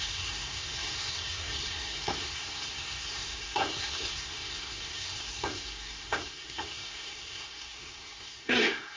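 Chopped onion and tomato sizzling in ghee in a non-stick kadai, with a spatula scraping and tapping the pan as they are stirred. The sizzle fades, and about eight and a half seconds in there is one loud knock.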